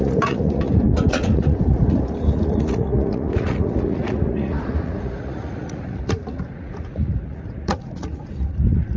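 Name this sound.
clinking objects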